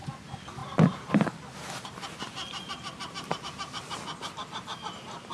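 Two sharp knocks about a second in, the second weaker, then faint rustling and a small click.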